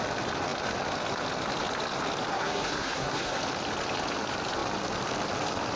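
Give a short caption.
Heavy rain falling steadily, a dense hiss of drops hitting an umbrella and the wet ground around it.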